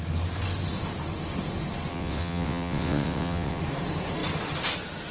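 Heritage streetcar heard from inside the wooden car: a steady low rumble of the car running, with a brief higher tone midway and two sharp knocks about half a second apart near the end.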